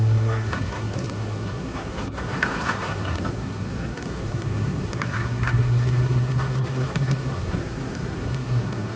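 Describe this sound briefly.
Close handling noise of beadwork: scattered small clicks and light rustling as fingers work a needle and thread through seed beads on a braided lanyard cord.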